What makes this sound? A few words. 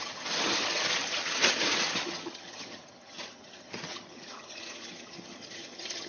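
plastic bag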